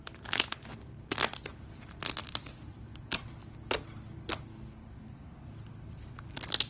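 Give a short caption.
Fluffy slime made with shaving cream being kneaded and squeezed by hand, giving sharp, irregular pops and crackles that come in clusters, over a faint steady hum.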